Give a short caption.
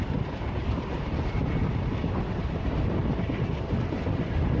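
Express train coaches running along the line, heard from on board: a steady rumble with the wheels clattering over the rails.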